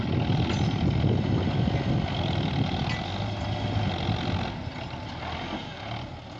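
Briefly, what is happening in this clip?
Belarus tractor's diesel engine running steadily under load as it works a front-end loader, backing up and driving the bucket into soil and rubble. Scattered knocks and scraping from the bucket and stones come through over the engine.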